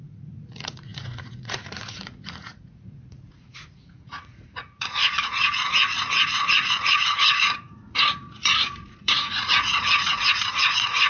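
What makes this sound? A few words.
spoon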